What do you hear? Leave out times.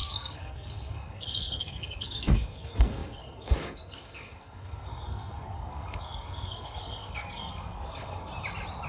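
Dawn chorus of several songbirds, with many short chirps and trills overlapping, over a low steady rumble.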